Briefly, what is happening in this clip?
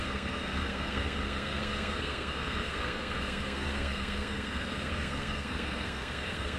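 An engine running steadily under a constant loud rush of noise.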